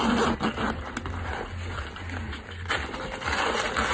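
Zipper on the front pocket of a canvas backpack being pulled open, with the bag rustling as it is handled. Two brighter scratchy bursts stand out, near the start and near the end.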